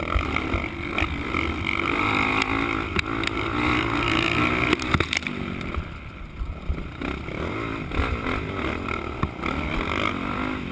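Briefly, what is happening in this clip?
Motocross bike engine being ridden hard, its pitch and loudness rising and falling as the rider accelerates and backs off through the turns, heard from a helmet-mounted camera with a steady rumble of wind and track noise underneath.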